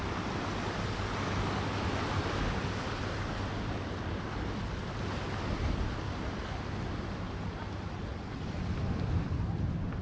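Sea surf washing on the shore, a steady rushing that swells and eases, with wind buffeting the microphone and a low steady hum underneath.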